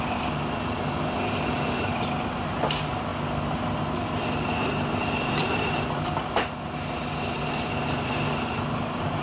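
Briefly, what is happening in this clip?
Wood lathe motor running with a steady hum while a hand-held scraper cuts a spinning palm-wood spindle, the scraping rising and falling as the tool is worked against the wood, with a few sharp ticks.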